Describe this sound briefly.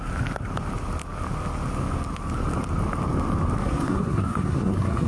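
Wind buffeting the microphone on a moving motorbike, over the steady whine of the bike's engine.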